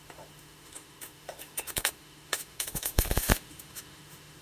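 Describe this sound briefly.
Scattered light metallic clinks and taps of small steel pieces and tools being handled on a metal-topped workbench, with a few louder knocks.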